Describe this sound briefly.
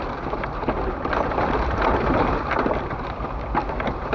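Off-road vehicle crawling over a rough dirt trail, heard from inside the cab: the engine running low under a steady din of tyres crunching over rocks and gravel.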